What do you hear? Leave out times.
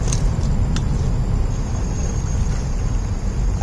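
A 1/10-scale RC rock crawler crawling slowly up a boulder: scattered small ticks over a steady low rumble.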